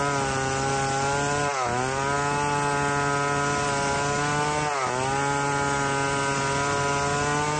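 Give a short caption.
Stihl 070 two-stroke chainsaw at full throttle ripping lengthwise through a log.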